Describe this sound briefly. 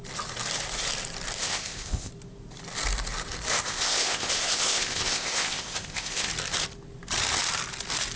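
Tissue paper and clear plastic packaging crinkling and rustling as a box is unpacked by hand.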